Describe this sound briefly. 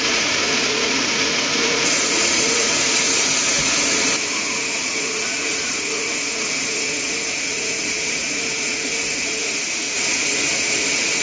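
Tank-type wet-dry sofa-cleaning vacuum running steadily, a constant hum under a loud suction hiss as its crevice nozzle is drawn over the upholstery fabric.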